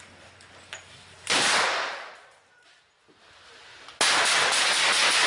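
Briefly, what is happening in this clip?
Carbine gunfire in an enclosed shoot house.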